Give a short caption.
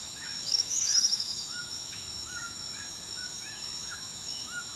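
Small songbirds chirping and calling.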